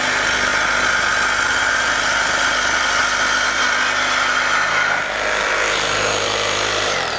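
Cordless Milwaukee Super Sawzall reciprocating saw with a Diablo carbide-tooth metal-cutting blade, cutting through a thick steel I-beam at full speed with a steady, loud cutting noise. The sound changes about five seconds in, and near the end the motor winds down with a falling whine as the saw comes out of the cut.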